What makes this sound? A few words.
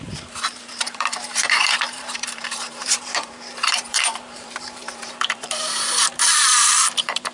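cordless drill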